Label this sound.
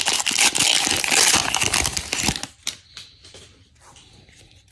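card pack wrapper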